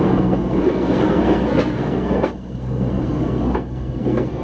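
Passenger train rolling on the rails: a steady low rumble and hum, with a few sharp clicks of the wheels, dropping in level about halfway through.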